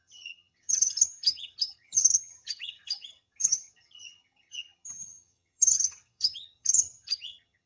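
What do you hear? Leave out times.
Male kolibri ninja (purple-throated sunbird) singing: a fast, unbroken run of short, high chirps and twittering trills.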